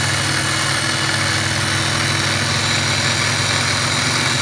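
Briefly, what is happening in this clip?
Emco Unimat SL hobby lathe running: its small electric motor and belt-driven spindle give a steady hum, with a faint tone that slowly rises in pitch.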